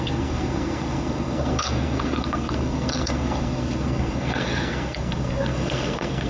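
Scattered light clicks and taps of plastic miniatures on round bases being handled and set down on a hard surface, the sharpest knock about five and a half seconds in, over a steady low hum.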